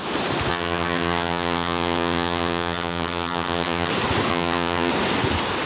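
Sea surf washing against a rocky shore: a steady, even rush of water noise.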